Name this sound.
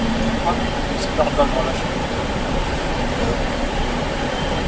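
jet engine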